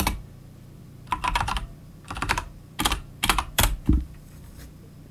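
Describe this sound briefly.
Computer keyboard typing in several short bursts of keystrokes as a terminal command is entered.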